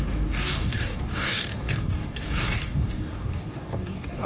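Lawn rake scraping through cut grass in three short strokes about a second apart, followed by a few sharp clicks near the end.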